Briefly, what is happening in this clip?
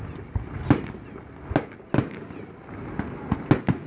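Aerial fireworks display.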